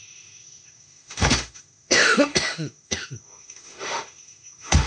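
A person coughing and clearing their throat several times, in separate sharp bursts with a longer rasping stretch in the middle. The loudest cough comes near the end.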